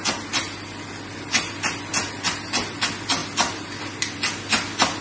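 A chef's knife chopping vegetables on a plastic cutting board, in quick, slightly irregular knocks of about three or four a second. A steady low hum runs underneath.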